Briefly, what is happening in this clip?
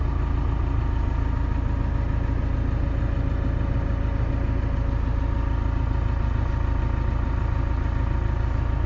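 Claas Axos 340 tractor's four-cylinder diesel engine idling steadily, heard from inside the cab.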